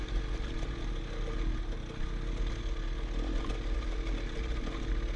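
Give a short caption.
KTM enduro motorcycle engine running under throttle on a rough dirt trail.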